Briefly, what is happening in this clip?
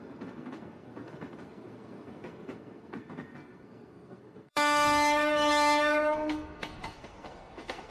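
Train running past with its wheels clicking steadily over rail joints.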